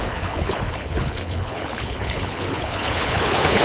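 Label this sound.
waves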